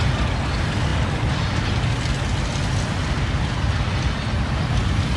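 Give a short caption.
Diesel locomotive working as rear banker on a loaded coal freight train, its engine a steady low drone with track noise. Motorcycle engines pass close by at the level crossing.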